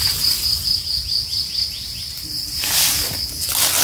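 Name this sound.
dry leaves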